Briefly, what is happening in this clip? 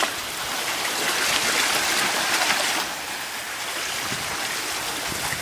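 Sea waves surging and washing over rocks.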